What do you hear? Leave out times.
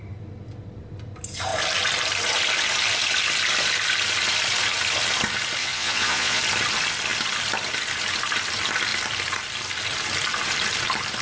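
Chicken drumsticks frying in hot oil in a nonstick pan.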